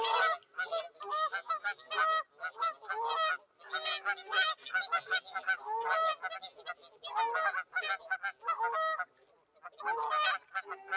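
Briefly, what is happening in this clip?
A flock of water birds calling.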